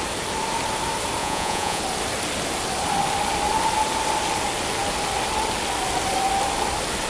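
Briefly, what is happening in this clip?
Steady rain and storm noise.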